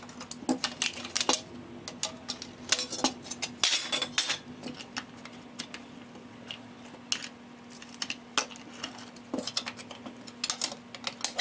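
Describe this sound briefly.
Steel scissor-jack parts and hand tools clinking and clanking in frequent, irregular knocks as the jacks are taken apart with a wrench and pliers. A steady low hum runs underneath.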